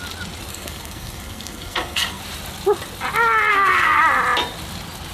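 Burger patties sizzling quietly and steadily on a Blackstone flat-top griddle, with a couple of sharp taps about two and three seconds in. Midway through, a high wavering whine, falling slightly in pitch, lasts about a second.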